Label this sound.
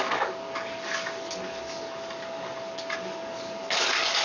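rustling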